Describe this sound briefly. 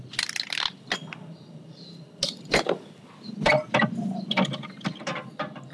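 Kitchen utensils stirring and scraping: a silicone spatula working through thick melted chocolate in a saucepan, and a wooden spoon stirring in a small glass jug, giving an irregular run of short scrapes, taps and clinks.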